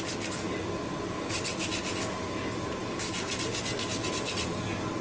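Palms rubbing together, rolling a small piece of soft beignet dough into a ball: faint, quick rubbing strokes in three short spells.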